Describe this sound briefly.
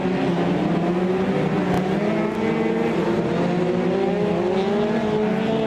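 A pack of winged stock cars racing, several engines at once, each rising and falling in pitch as the cars accelerate and lift off. The sound runs without a break.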